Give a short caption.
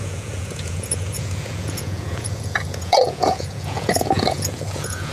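Light glass clinks and taps from handling a small glass jar of ghee as it is opened and poured into a clay pan.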